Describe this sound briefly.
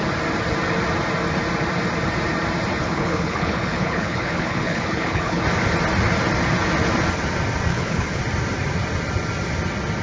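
SkanCraft Dust35A dust-suppression mist cannon running: a steady blowing, spraying noise from its fan and water mist, with a hum of steady tones.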